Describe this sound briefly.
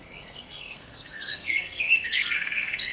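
A chorus of small birds chirping and singing together: overlapping twitters, quick trills and short rising and falling calls, with no break.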